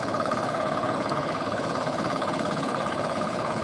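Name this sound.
engine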